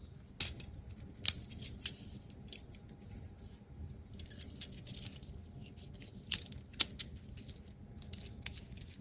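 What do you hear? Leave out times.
Small plastic clicks and snaps, scattered and irregular, as the joints and panels of a plastic transforming ambulance robot toy are folded and pushed into place by hand.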